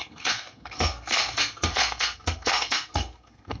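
Hard plastic clicks and clacks from a Nerf Accustrike toy blaster being handled and reloaded: a quick, irregular run of sharp clicks, thickest in the middle.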